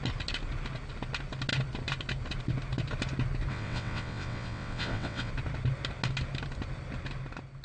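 Ammunition cooking off in a burning pile of 5.56 mm and 20 mm cartridges: irregular sharp pops and cracks, several much louder than the rest, thinning out toward the end, over a steady low rumble.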